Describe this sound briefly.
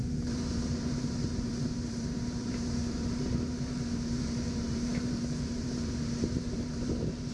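Vibratory pile hammer and its engine-driven power unit running while driving a concrete sheet pile.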